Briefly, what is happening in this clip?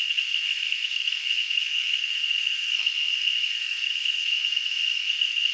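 Rainforest ambience picked up by trail cameras. First a steady, even hiss with faint high insect trills.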